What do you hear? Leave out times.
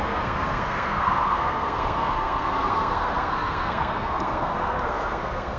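Steady rushing noise of wind on the microphone and bicycle tyres rolling, with low rumble from the wind buffeting.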